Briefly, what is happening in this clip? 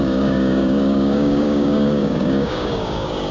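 Enduro motorcycle engine ridden hard, revving up and down with the throttle. The pitch climbs and falls, and it cuts back briefly several times before picking up again.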